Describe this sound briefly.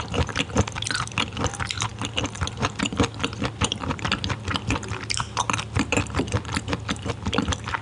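Close-miked chewing of raw filefish sashimi, with dense wet clicking mouth sounds.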